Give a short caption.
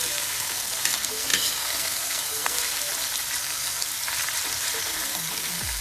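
Sliced sea-fish intestines frying in hot oil in a wok, a steady sizzle as they cook through.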